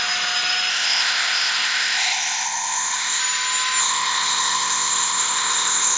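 Arc'teryx Voltair avalanche airbag's battery-powered electric blower running at full speed to inflate the airbag, a loud steady high-pitched whine. About one and a half seconds in its pitch glides up a step and holds, and near the end the whine winds down with a falling pitch as the 7-second inflation run ends.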